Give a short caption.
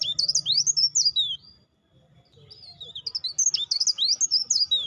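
A caged tralis songbird singing.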